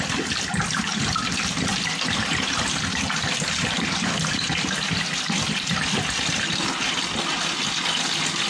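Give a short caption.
Motorcycle coolant pouring in a steady stream from the disconnected lower hose outlet at the water pump and splashing into a plastic drain pan as the cooling system drains.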